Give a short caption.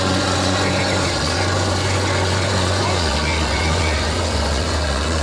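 Big diesel engines of a John Deere 9520 and a New Holland T9 four-wheel-drive tractor running hard under load as they pull against each other, a loud, steady deep drone.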